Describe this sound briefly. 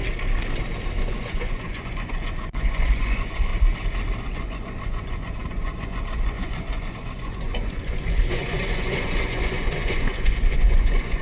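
Crawfish traps being handled at the side of a skiff in floating water hyacinth.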